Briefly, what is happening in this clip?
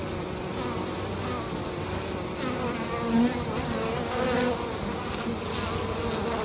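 Honeybee foragers buzzing as they fly in and land at a hive entrance: several wingbeat hums wavering in pitch.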